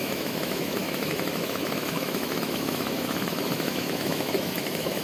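Steady trickling and gurgling of running water in a rice-paddy irrigation ditch.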